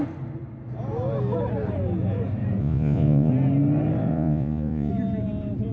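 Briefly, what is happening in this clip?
Several car engines revving and accelerating away one after another, each a rising run of engine pitch.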